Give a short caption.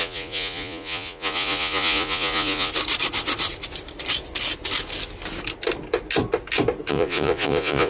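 Ratchet wrench clicking in fast runs as the bolts of a replacement starter motor are tightened, stopping and starting.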